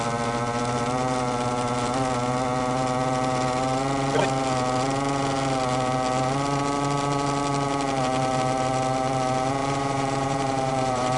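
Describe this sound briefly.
Viair 85P 12-volt portable tire compressor running steadily with a buzzing hum while inflating a flat truck tire.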